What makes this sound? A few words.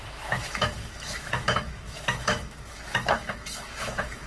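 stirring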